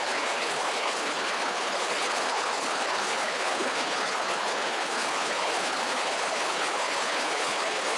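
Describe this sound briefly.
Fast, shallow river water running over and around boulders, a steady even rush with no breaks or distinct splashes.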